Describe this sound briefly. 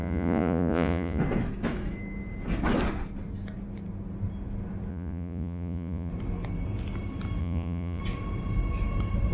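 Oslo Metro train pulling into an underground station: the whine of its electric traction drive falls in pitch as it brakes to a stop.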